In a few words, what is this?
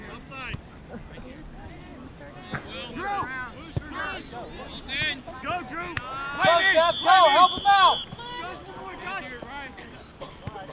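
crowd voices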